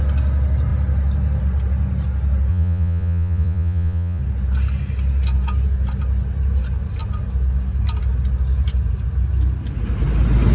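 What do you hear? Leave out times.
Light metal clicks of a spanner and feeler gauge on the rocker arms and adjusting screws of a diesel cylinder head, as valve clearances are set, over a steady low hum.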